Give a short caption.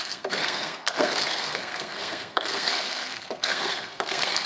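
A wooden spatula stirring shell-on guteng in an aluminium wok, the shells scraping and clicking against the pan in repeated strokes, over a steady hiss.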